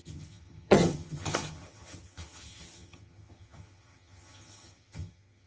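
Rustling and light knocks of things being handled in a small room, with one loud dull thump about a second in and a smaller one half a second later.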